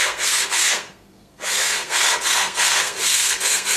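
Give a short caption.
Hand sanding a plywood panel with sandpaper.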